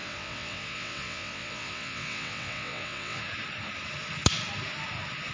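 Steady whirring background noise, with one sharp click about four and a half seconds in as the lower timing-chain tensioner is worked loose by hand from the engine.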